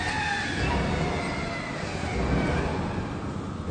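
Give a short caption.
Wailing, siren-like tones sliding up and down a few times over a steady low rumble.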